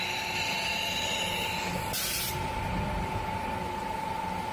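Automatic tool changer on a stone-cutting CNC router: a short, loud blast of compressed air about two seconds in as the pneumatic spindle releases or clamps a tool holder, over a steady high whine from the machine.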